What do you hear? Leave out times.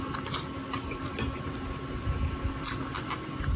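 Close-miked chewing as a person eats with bare hands, with many sharp crunches and wet mouth clicks scattered through it. A faint steady hum runs underneath.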